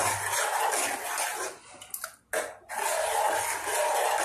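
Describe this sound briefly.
Steel spoon stirring a thin leaf curry in a stainless steel pot, scraping and clinking against the pot in three spells with short breaks between them.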